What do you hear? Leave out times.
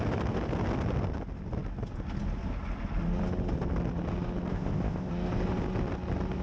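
Front-wheel-drive dirt track race car's engine heard from inside the cockpit under heavy wind and dirt road noise. The engine note climbs as the car pulls down the straights.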